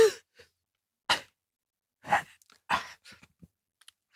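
Dry, studio-dubbed fight vocals: a man's short grunt at the start, then three brief huffs of breath about a second apart, with dead silence between.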